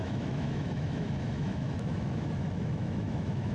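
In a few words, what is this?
rocket motor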